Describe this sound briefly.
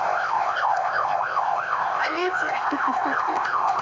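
Emergency vehicle sirens from a fire engine and police car moving slowly past.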